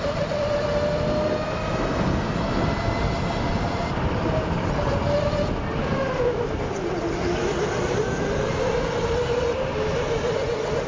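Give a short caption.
Electric go-kart motor whining under the driver.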